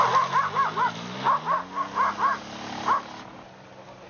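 A dog barking in a rapid run of short yips, about nine over three seconds. Under the barking, the engine of a motorised hang glider on the water rises in pitch as it speeds up, then holds steady and fades.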